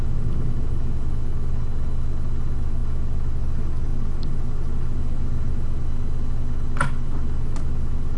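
Steady low hum, with a single computer mouse click about seven seconds in and a couple of faint clicks near the end.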